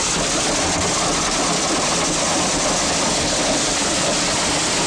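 Heavy hail pelting down, a dense, steady clatter with no let-up.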